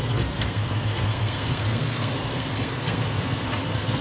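Steady low rumble of a passenger train running along the track, heard from inside its glass-roofed dome car.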